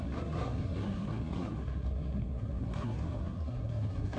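Several Harley-Davidson V-twin motorcycles riding slowly past one after another, their engines running at low revs with a steady low rumble.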